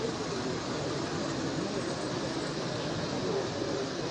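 Steady exhibition-hall hubbub: a crowd murmuring, mixed with model trains running round a layout of metal track.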